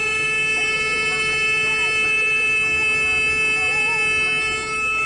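Heard from inside a dump truck's cab: the diesel engine's low rumble under a steady, unbroken chord of high tones that runs throughout. The rumble grows a little heavier about halfway through.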